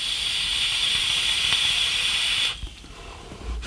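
A long drag on a Footoon Hellixer rebuildable tank atomizer: a steady hiss of air drawn through its airflow and over the firing coils. It lasts nearly three seconds, then stops.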